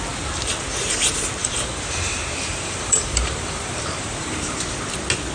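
Metal cutlery clinking against a plate while eating: one sharp clink a little past the middle, a softer one right after, and another clink about two seconds later, over a faint steady background.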